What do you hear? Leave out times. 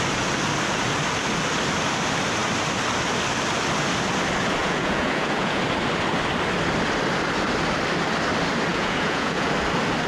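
Waterfall: falling water rushing and splashing over rock in a steady, unbroken rush.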